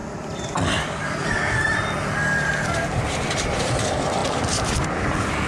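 Rooster crowing, with a loud call about a second in and a shorter one near the end, over a low steady hum.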